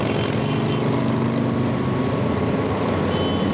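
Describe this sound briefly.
Steady din of many motorcycle engines streaming past on the highway, their pitches overlapping as bikes come and go.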